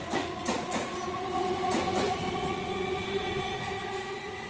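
Suburban electric multiple-unit local train pulling out along the platform: a steady multi-tone whine from its traction motors, with sharp wheel clicks over the rail joints in the first couple of seconds.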